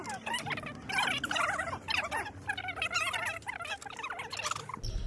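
Small birds chirping and twittering continuously, many quick rising and falling calls. Near the end a low rumble comes in suddenly.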